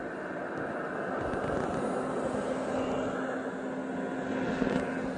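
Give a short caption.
Ultenic D5s Pro robot vacuum running on thick carpet: a steady motor hum under a whirring brush and suction noise.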